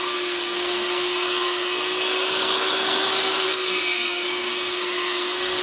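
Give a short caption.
Portable table saw running steadily.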